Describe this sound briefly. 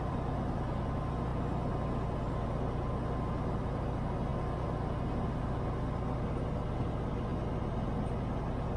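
Semi truck's diesel engine droning steadily with tyre and road noise at cruising speed, heard from inside the cab.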